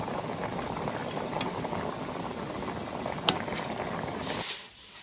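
A pot of spiced braising liquid with quail eggs boiling hard, a steady dense bubbling with one sharp click about three and a half seconds in. The bubbling cuts off suddenly just after four and a half seconds, leaving a much quieter background with faint rustling.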